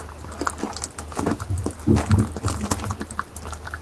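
A goat biting and chewing the soft flesh of a ripe jackfruit at close range: a run of irregular wet clicks and crunches, densest a little after halfway through, over a steady low hum.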